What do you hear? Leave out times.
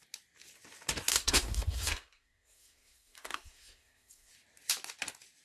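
Crinkling and tearing of the thin protective wrap on a new laptop as it is pulled free and the laptop is handled, in irregular bursts.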